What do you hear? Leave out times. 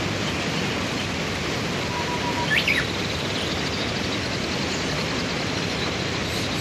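Waterfall and river cascade: a steady, loud rush of water.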